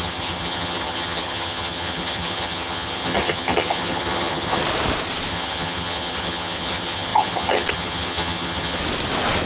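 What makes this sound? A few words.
rain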